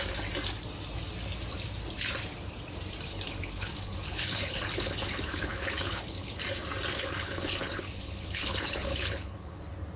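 Kitchen tap running into a sink while a bunch of chili pepper leaves is rinsed under it; the splashing rises and falls as the leaves are moved through the stream. The tap is shut off about nine seconds in.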